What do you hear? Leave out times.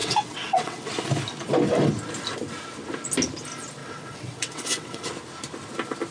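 Wet cat being rubbed and handled in a bath towel.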